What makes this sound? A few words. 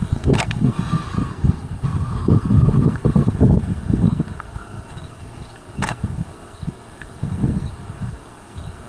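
camera shutter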